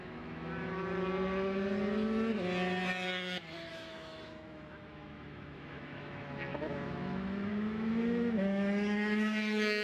Stapleton Ln, Leicester, UK - British Superbikes 2004 ... 125 Qualifying ...
British Superbikes 2004 ... 125 qualifying ... Edwina's ... one point stereo mic to minidisk ...
17 July 2004, 09:30